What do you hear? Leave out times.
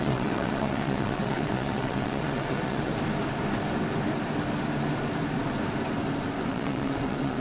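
Citroën 2CV's air-cooled flat-twin engine running steadily on the drive.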